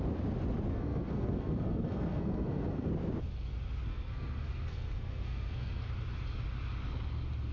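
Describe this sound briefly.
Pickup truck driving across a stubble field, its engine and tyres a steady rumble.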